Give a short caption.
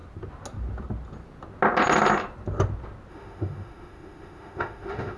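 Clicks and knocks of a power drill and a car alternator being handled on a wooden workbench.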